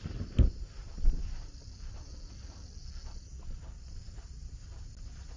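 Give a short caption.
Steady high-pitched insect chorus.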